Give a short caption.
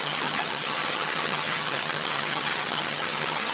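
Running water flowing over rocks, a steady even rush, with a few faint clicks here and there.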